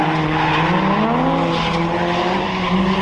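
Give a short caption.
Straight-piped 1JZ straight-six in a drifting Nissan S13, revved hard.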